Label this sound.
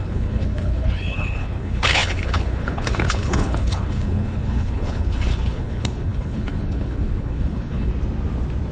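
cat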